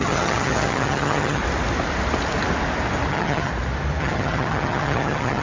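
Steady outdoor background noise with a low rumble, as of wind and distant traffic.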